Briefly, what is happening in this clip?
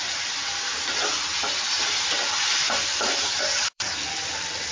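Steady sizzle of cauliflower and tomatoes frying in oil.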